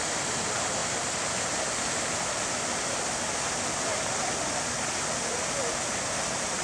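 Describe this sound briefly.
Fountain jets splashing into a pool.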